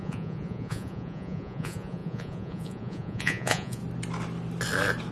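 A few short spritzes and clicks from a small bee propolis throat-spray pump bottle being sprayed into the mouth and handled, over a steady low hum. A short breathy rush comes near the end.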